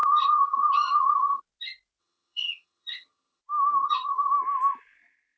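Harzer Roller canaries singing: two long, low, wavering rolled phrases, each over a second long, with short high chirps between them.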